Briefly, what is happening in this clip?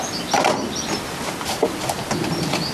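Dishwasher top panel being pushed down and worked onto its tabs.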